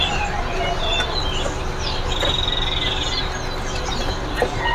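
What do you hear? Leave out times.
Scattered short chirps and calls from many caged songbirds.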